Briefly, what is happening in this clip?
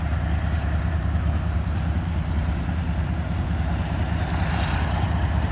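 CSX diesel-electric locomotive passing on the track.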